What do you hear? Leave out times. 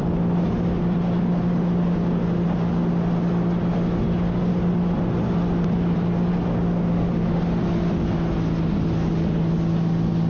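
Jet ski engine and jet pump running at a steady cruising speed: a loud, even drone at one pitch, with water rushing past and wind on the microphone.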